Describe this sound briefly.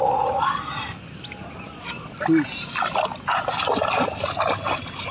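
Shallow water splashing and sloshing as a person wades through a flooded field and thrusts a bamboo polo fish trap down into the water.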